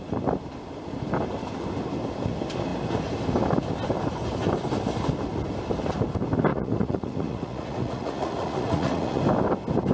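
Loaded freight log wagons rolling past on the track below, steel wheels clacking over rail joints at irregular intervals.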